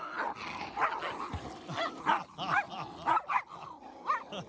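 Small dogs fighting over a fish, with a rapid run of short, sharp barks and yelps, one after another.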